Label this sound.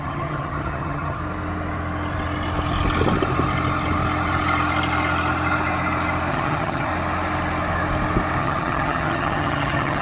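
tractor engine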